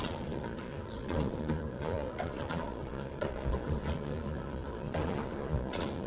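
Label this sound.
skateboard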